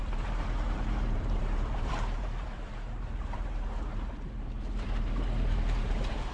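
Motorized outrigger bangka under way on choppy sea: a steady engine drone under water rushing and splashing past the hull and outriggers, with wind on the microphone.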